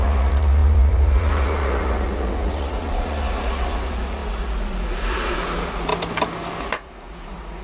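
A steady low rumble that slowly fades and cuts off suddenly about six and a half seconds in. Just before it stops come a few light metallic clicks of a small screwdriver working on a starter motor's end cover.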